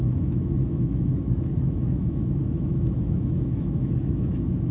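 Steady low rumble inside the cabin of a Boeing 767-300ER under take-off power: engine and airflow noise heard from a passenger seat.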